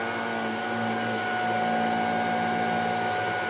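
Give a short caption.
Shark upright vacuum cleaner running steadily on a carpet mat, a constant high motor whine over a lower hum that rises and falls as it is pushed back and forth. It is going over the mat to lift leftover carpet-powder residue.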